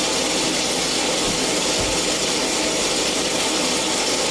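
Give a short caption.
Steady, even sound of falling rain, without a break.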